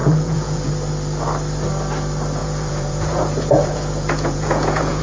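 Steady electrical hum from the guitar amplifier after the playing has stopped, with a few faint knocks and clicks as the guitar is handled, the clearest knock about three and a half seconds in.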